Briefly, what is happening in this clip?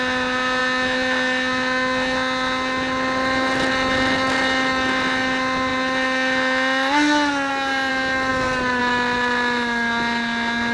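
Motor and propeller of a radio-controlled aircraft heard from its onboard camera.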